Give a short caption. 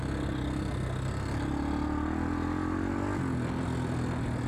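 Quad bike (ATV) engine running over rough dirt tracks, its pitch rising and falling several times as the throttle opens and closes.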